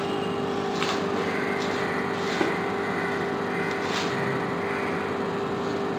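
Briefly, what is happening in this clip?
A steady background hum with one held tone and a faint hiss. A few faint soft rustles come from hands working coarse sand and coir pith in a plastic tray.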